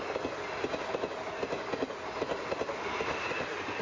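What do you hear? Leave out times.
WAP-7 electric locomotive's horn sounding as the train approaches: a long high blast, a brief break, another long high blast.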